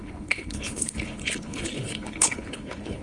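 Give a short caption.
Close-miked chewing and biting of chicken curry and rice: wet, smacking mouth sounds broken by sharp clicks.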